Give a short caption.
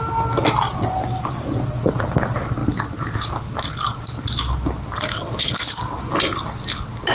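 A person chewing and crunching mouthfuls of food close to the microphone, biting into crisp lettuce, with a spoon and fork clicking against plates between bites.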